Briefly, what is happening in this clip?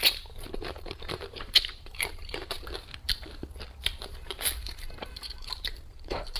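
Close-miked mouth sounds of a person eating spicy crayfish: sucking at the shells, lip-smacking and chewing, with dense irregular clicks and crackles.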